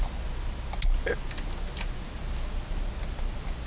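Computer mouse clicks, a few short faint ones, the plainest about a second in, over a steady low electrical hum.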